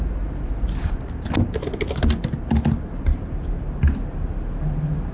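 Computer keyboard keys typed in a faint, irregular run of about eight clicks.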